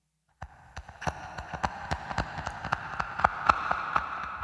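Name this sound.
sound effect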